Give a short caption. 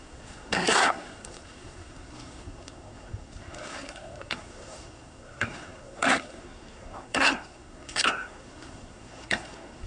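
Metal skimmer stirring pilaf rice in a black cast-iron cauldron: two long scraping strokes through the rice against the pot.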